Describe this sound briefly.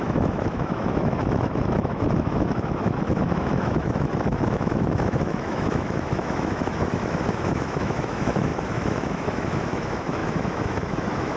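Wind rushing over the camera's microphone on a moving vehicle, mixed with the vehicle's road and running noise: a steady rush that swells a little and eases again, with no clear engine note.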